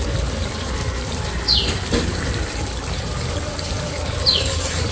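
A spoon stirring and breaking up egg curry in a kadai, with soft liquid sounds. A short, high, falling chirp sounds twice, about two seconds in and near the end.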